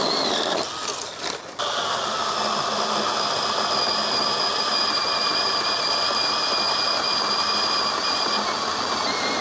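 Husqvarna Aspire 18-volt battery mini chainsaw on its telescopic pole attachment, running and sawing through a branch overhead, with a steady high electric whine over the chain noise. The pitch dips briefly near the end.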